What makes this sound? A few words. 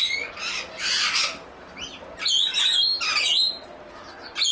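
songbird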